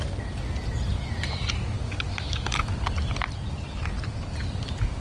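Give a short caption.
Scattered light clicks and rustling as the straps and buckles of a dog life vest are adjusted on a small dog, over a steady low wind rumble.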